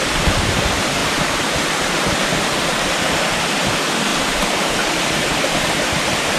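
Steady rushing background noise, even throughout, with a couple of sharp clicks just before the end.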